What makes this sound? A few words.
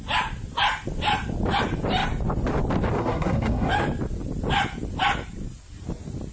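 dog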